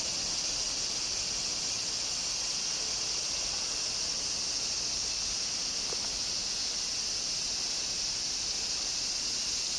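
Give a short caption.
Steady, high-pitched chorus of insects, such as crickets or cicadas, that holds unbroken throughout.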